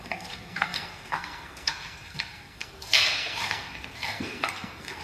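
Giant panda chewing carrot, crisp crunching bites a couple of times a second, with one louder rustling scrape about three seconds in.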